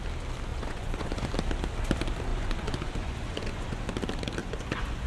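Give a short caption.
Rain falling on a city street.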